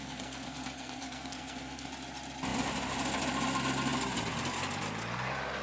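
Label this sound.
tractor engine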